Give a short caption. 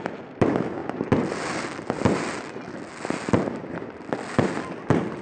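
Many fireworks and firecrackers going off around at once: a dense, irregular run of sharp bangs, some close and loud, others farther off.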